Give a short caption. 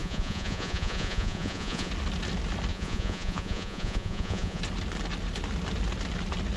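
Soft, steady hiss with scattered light crackles and ticks over a low, steady hum.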